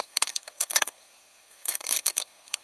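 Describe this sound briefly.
Scattered light clicks and taps, in short clusters, of a CPU being handled: an Intel Core i9-13900K is lifted from its plastic clamshell tray and set into the motherboard's CPU socket.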